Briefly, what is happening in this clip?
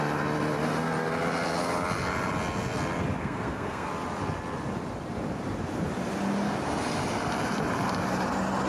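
Japanese railway level-crossing alarm ringing its steady repeating tone while a JR Tokaido Line train passes over the crossing.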